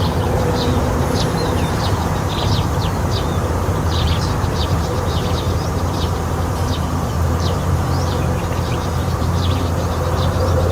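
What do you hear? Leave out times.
Small birds chirping in a marsh, many short high chirps and a few falling whistles, over a steady low hum.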